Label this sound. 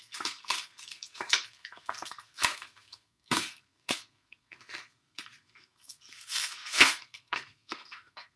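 packaging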